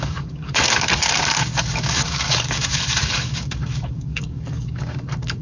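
Paper food wrapper rustling and crinkling, loudest in a burst about a second in and softer for a couple of seconds after, then a few light handling clicks, over a steady low hum.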